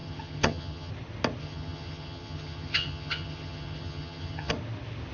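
White Java sparrow making sharp beak clicks, three of them spread over a few seconds, with two short chirps close together in the middle.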